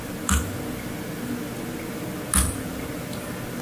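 Two short, sharp clicks at a computer, about two seconds apart, over faint background hiss.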